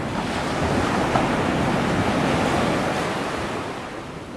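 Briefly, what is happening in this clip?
Ocean surf.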